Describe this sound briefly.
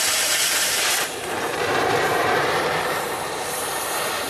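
Oxy-fuel cutting torch cutting through a steel plate, a loud steady hiss.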